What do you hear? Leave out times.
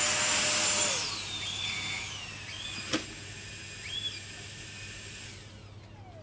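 Electric ducted fan of a model rocket running steadily at hover: a loud rushing whine with a high steady tone.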